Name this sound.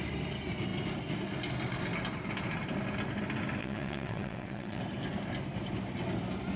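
car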